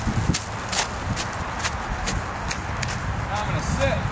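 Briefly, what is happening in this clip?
Hoofbeats of a Friesian gelding trotting on the dirt footing of a round pen under a rider, a run of irregular knocks over a steady low rumble.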